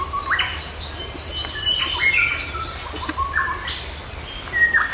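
Forest birds singing: a busy string of short, high whistled and chirped notes at many different pitches, overlapping one another, over a steady low background rumble.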